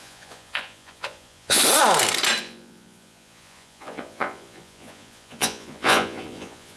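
Air impact wrench run in one short burst, its whir falling in pitch as it spins down. Sharp metal clicks and knocks come before and after it as parts inside the tractor's bell housing are handled.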